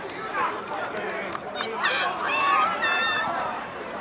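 Several voices shouting and calling out at once on a lacrosse field during play, loudest from about two to three and a half seconds in, with a few sharp clicks.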